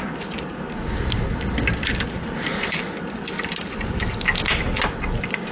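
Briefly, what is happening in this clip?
BMW M30 steel timing chain and cam sprocket clinking as they are worked by hand to seat the sprocket on the cam: a scatter of light, irregular metallic clicks and rattles.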